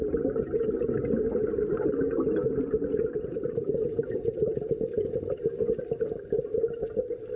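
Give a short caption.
Underwater sound picked up by a dive camera: continuous low bubbling and rushing water, with hiss that comes and goes.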